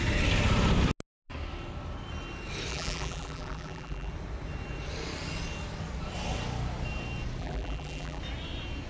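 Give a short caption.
Heavy vehicles and traffic running, a steady engine rumble with vehicles swelling past now and then.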